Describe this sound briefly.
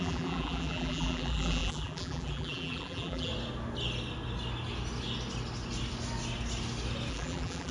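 A steady droning background hum.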